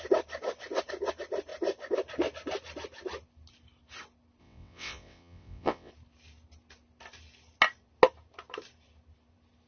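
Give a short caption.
The edge of a painted wooden guitar body being shaped by hand with rapid back-and-forth rasping strokes, wearing the paint off and rounding the square edge.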